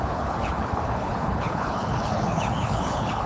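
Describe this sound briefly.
Steady outdoor background noise with birds chirping and calling faintly over it.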